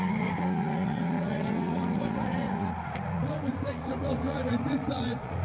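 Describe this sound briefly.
Two drift cars, a Nissan Silvia and a Toyota Corolla, sliding in tandem: engines held high in the revs, rising and falling in pitch, over continuous tyre squeal and skidding.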